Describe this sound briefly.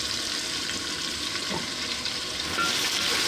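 Sliced onions sizzling in hot oil in a pressure cooker as they are stirred, with small clicks and scrapes of the spoon against the pot. The onions have just gone into the oil and are frying toward browning.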